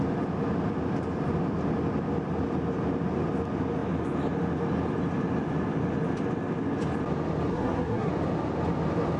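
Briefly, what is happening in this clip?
Steady cabin noise of a jet airliner in flight, heard from inside the passenger cabin: engines and rushing air with a constant hum, and a few faint ticks.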